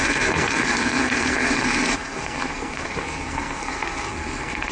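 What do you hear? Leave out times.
Diced vegetables sizzling in hot oil in a pan while a wooden spatula stirs and scrapes through them with a run of small clicks.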